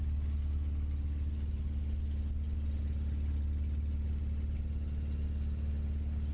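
Single-engine light aircraft's piston engine and propeller droning steadily in flight, heard from inside the small cockpit, with a deep, even hum.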